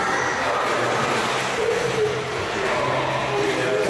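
Overlapping children's voices and shouts echoing around an enclosed indoor pool room, a steady noisy hubbub with no one voice standing out.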